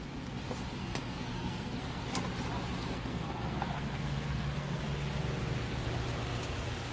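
A steady low mechanical hum with a wash of noise, growing slightly louder about halfway through, with a few light clicks near the start.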